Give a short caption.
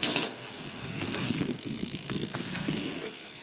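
BMX bike riding skatepark ramps: a steady tyre-rolling hiss, broken by several sharp thuds of wheels landing and striking the ramps.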